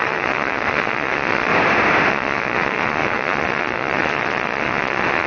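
Steady hiss of a shortwave ham radio receiver tuned to single sideband with no station talking: band noise, its top end cut off by the receiver's narrow voice filter.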